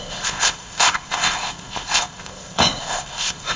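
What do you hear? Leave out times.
A kitchen knife cutting into a whole guava on a wooden cutting board: a run of short rasping cuts through the firm skin and flesh, with three louder sharp clicks.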